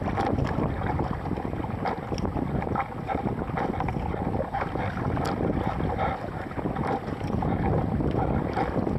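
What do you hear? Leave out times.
Wind rumbling on the microphone of a deck-mounted camera over the splash and wash of water as a sea kayak is paddled, with scattered small ticks throughout.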